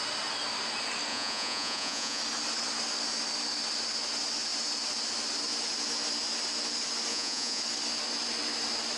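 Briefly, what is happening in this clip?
A steady chorus of insects chirring, high-pitched and unbroken, with a faint low hum beneath it.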